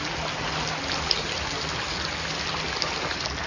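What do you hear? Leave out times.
Light rain falling: a steady hiss dotted with small ticks of drops.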